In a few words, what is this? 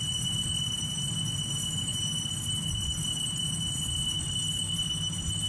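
altar bell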